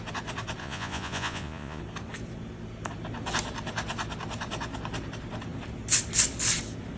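A coin scratching the latex coating off a lottery scratch-off ticket in rapid back-and-forth strokes, with three short, louder sweeps near the end.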